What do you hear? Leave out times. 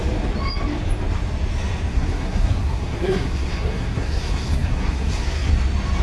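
Covered hopper cars of a freight train rolling past close by: a steady heavy rumble of steel wheels on rail, with wheel clicks and brief faint squeals here and there.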